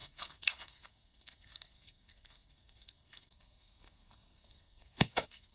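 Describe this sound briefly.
Glossy slime being squeezed and kneaded by hand: sticky, wet crackling and popping that comes in clusters.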